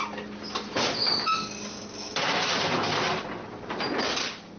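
Wall oven door pulled open with a knock about a second in, then a stretch of metal scraping and clatter as a game console is put in on the oven rack, and more knocks near the end as the door is shut.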